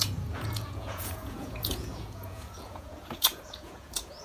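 Close-up chewing and wet mouth noises of a person eating fried chicken and rice by hand, with scattered sharp clicks. The loudest click comes about three and a half seconds in.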